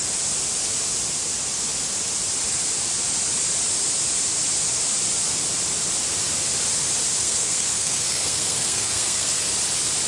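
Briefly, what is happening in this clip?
Muddy floodwater pouring down a rock face and churning below in a torrent: a loud, steady rushing noise.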